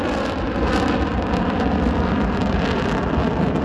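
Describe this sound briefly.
Jet roar from four Blue Angels F/A-18 Super Hornets flying overhead in diamond formation: a loud, steady, deep rumble.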